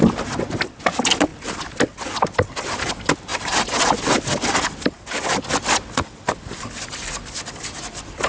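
Wet mortar scooped by gloved hand from a bucket and thrown against a brick wall: irregular sharp slaps and knocks with scraping in between.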